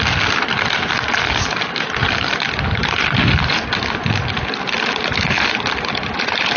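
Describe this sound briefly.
Foil-plastic snack packets crinkling and crackling as they are picked up and handled, with dull knocks of handling throughout.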